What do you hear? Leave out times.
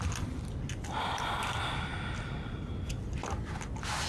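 Pen writing on notebook paper in short scratchy strokes, with scattered light clicks and taps of the pen.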